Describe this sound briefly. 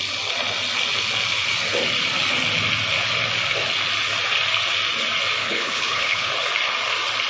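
Wet potato chunks, taken from soaking water, sizzling as they hit hot oil in a pot with fried onions and tomatoes.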